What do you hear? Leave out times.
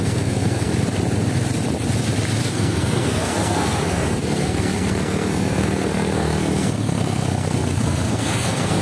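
Motorcycle engine running steadily while riding along a wet road, with a constant rush of wind noise over the microphone.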